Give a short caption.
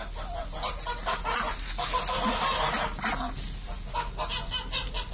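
A flock of white domestic ducks calling, with repeated quacks, mixed with chickens clucking and the scratchy rustle of dry leaves as the birds forage.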